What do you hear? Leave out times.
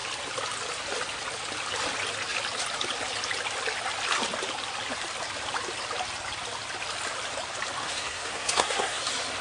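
Shallow stream trickling over rocks, with occasional light clicks.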